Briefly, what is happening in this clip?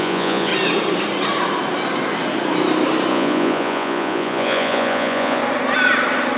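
Outdoor ambience: a steady high-pitched drone over a low steady hum, with short chirping calls scattered through.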